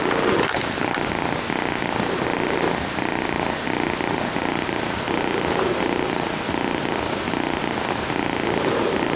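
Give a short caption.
Kitten purring close up, a steady rhythmic purr that swells and fades with each breath.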